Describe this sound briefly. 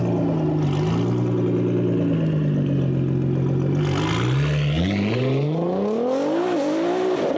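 Nissan GT-R R35's twin-turbo V6 accelerating hard, its pitch climbing in steps through the gear changes.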